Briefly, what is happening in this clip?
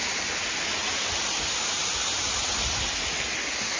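Steady rush of a small waterfall pouring into a rock pool.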